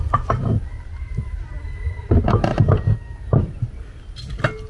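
Chickens clucking, mixed with a handful of sharp knocks, the loudest cluster about two and a half to three and a half seconds in.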